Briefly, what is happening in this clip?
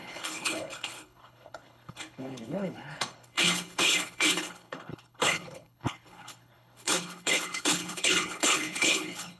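Hand tools clinking, scraping and tapping on steel exhaust pipe as a cut-free inner section of mild-steel pipe is worked loose.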